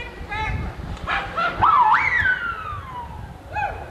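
Short high calls, then a long wailing cry that jumps up in pitch and slides slowly down over about a second, from a performer about to slide down a ramp into the water.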